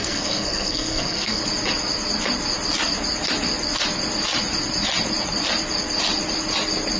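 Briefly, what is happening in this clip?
Crickets chirring in a steady high trill behind close-up eating sounds.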